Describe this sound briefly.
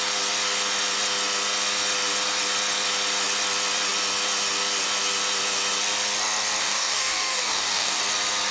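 Kubota B2650 compact tractor's three-cylinder diesel engine running steadily at low revs, still warming up a couple of minutes after a cold start at freezing. Its pitch shifts slightly a few times.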